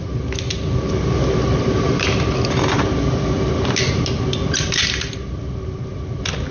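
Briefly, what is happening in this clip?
Propane burner of a backyard metal-melting furnace running with a steady low rush, while empty aluminum soda cans are handled and dropped into the hot crucible to melt, giving scattered sharp metallic clinks and crinkles.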